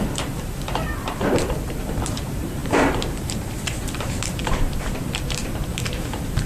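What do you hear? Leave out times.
Soft taps and baking-paper rustle as a hand presses stuffed dough rounds flat on parchment.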